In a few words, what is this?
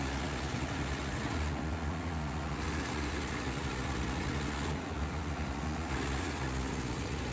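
tractor engine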